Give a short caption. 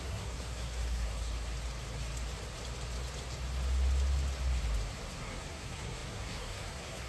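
Moderate rain falling steadily, heard as an even hiss.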